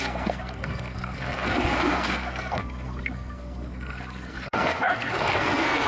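Shallow muddy water splashing and sloshing as someone wades and gropes through it by hand, in irregular bursts that grow louder near the end.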